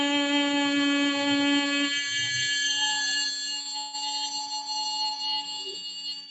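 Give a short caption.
A woman humming one long, steady note with her mouth closed: bhramari pranayama (bee breath) done on a slow exhale.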